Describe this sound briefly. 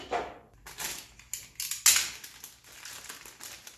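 Engine oil draining from a Suzuki GSX-R1000 into a plastic drain tray: irregular splashing and dripping in bursts, a few of them louder.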